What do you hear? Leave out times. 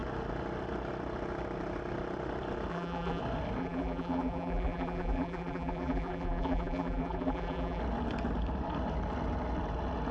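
Yamaha MT-125's single-cylinder four-stroke engine running steadily while the bike is ridden along a gravel road, heard from the bike itself with steady road and wind noise mixed in.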